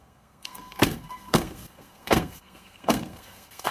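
Car doors being shut one after another, about five separate thunks in four seconds.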